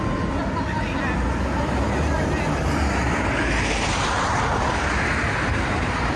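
Street noise with a vehicle passing: a steady low rumble, and a rushing sound that builds to its loudest about four to five seconds in, then fades.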